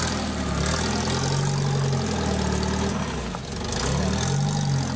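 UAZ-469 engine working under load as the off-roader climbs through deep mud. The revs rise about a second in, sag around the middle, then rise and fall again near the end.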